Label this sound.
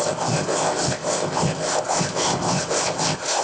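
chainsaw file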